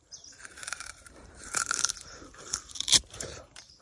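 Sugarcane being bitten, torn and chewed: irregular crunches and cracks, with a sharp crack about three seconds in.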